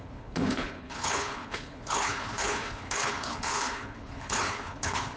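A sharp click, then a run of about eight rough scraping strokes on sheet metal, roughly two a second.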